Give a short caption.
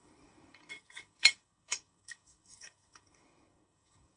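Small metal parts of a gumball machine's mechanism clicking and clinking as they are fitted together by hand.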